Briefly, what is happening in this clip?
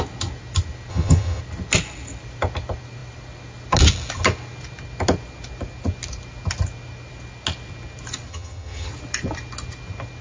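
Small screwdriver clicking and scraping against a steel wire retaining ring on a potentiometer shaft held in a vise: irregular light ticks.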